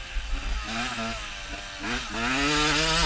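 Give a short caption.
Enduro dirt bike engine revving hard under load, its pitch climbing and dropping again and again as the rider accelerates, shifts and backs off along a rough forest track.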